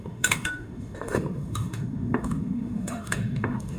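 Metal spoon clinking against a ceramic bowl several times, sharp short clinks with a brief ring, with soft mouth sounds of eating raw egg in between.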